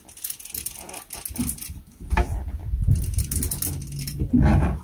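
Heavy-duty saltwater fishing reel cranked in bursts while a big halibut is pumped up on a bent rod, giving a rattling, clicking whir, mixed with low rumbling knocks from the rod and handling.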